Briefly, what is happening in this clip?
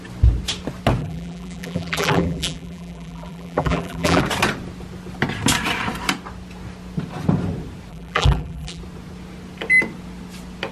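Microwave oven reheating a bento. First come knocks and clatter as the food is put in and the door shut.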